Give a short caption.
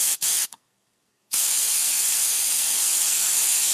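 Aerosol room air freshener cans spraying. There are many short hissing bursts.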